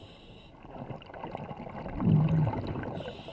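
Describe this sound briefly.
Scuba regulator breathing heard underwater: exhaled bubbles gurgling and rumbling.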